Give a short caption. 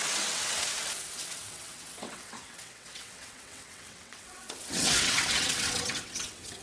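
Water hissing and sizzling in a hot wok set into a wood-fired stove, with steam rising.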